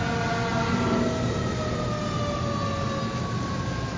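Fire engine siren sounding one long wail whose pitch falls slowly, over a low rumble of idling traffic.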